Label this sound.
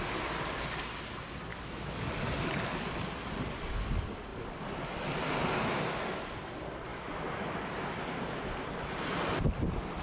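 ocean waves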